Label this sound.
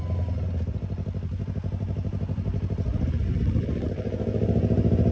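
motorcycle exhaust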